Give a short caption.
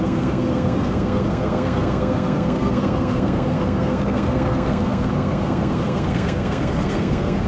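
Inside a LAZ-695N bus under way: the steady drone of its engine along with road noise.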